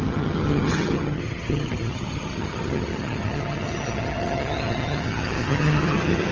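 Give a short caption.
Rear-loader garbage truck's diesel engine pulling forward and speeding up.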